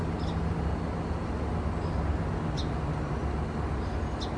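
Short, faint, high chirps of a small bird three to five times over a steady low rumble.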